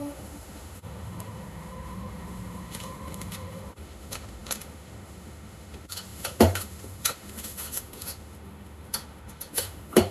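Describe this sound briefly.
A steel ladle scraping and clinking against the inside of a stainless-steel pressure cooker as a thick masala is stirred.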